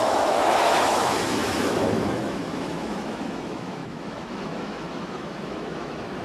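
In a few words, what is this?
jet aircraft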